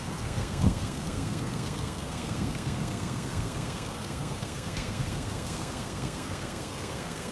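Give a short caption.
Steady rain falling, with low rolls of thunder.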